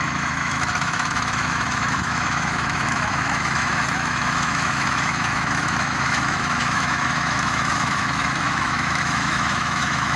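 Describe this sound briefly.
Motor hoe (walk-behind tiller) engine running steadily under load as its rotating tines churn the soil.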